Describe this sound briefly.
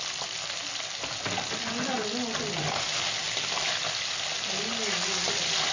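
Small fish frying in hot oil in a wok.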